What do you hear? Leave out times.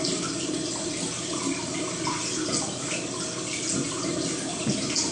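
Steady running, trickling water with scattered small drips and ticks.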